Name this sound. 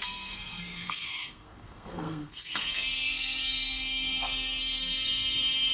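RC truck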